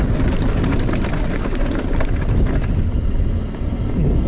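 Wind buffeting the microphone of a moving rider's camera, a heavy low rumble, with quick clicks and rattles from the ride over the lane that ease off about three seconds in.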